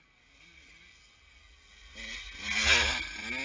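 Dirt bike engine, low at first, then revving up to a loud peak about two and a half seconds in with a wavering pitch, and settling to a steady run near the end.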